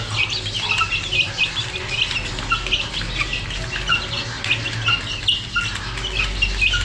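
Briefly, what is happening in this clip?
Birds chirping in quick, continuous short calls, with chickens clucking, over a low steady hum.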